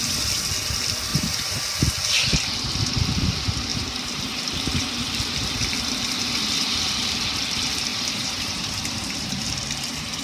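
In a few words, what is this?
pouring water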